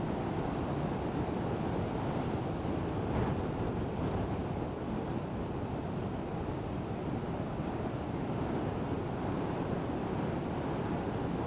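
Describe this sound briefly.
Steady wind noise on a motorcycle-mounted action camera's microphone at about 55 to 60 mph, an even rush with no distinct engine note.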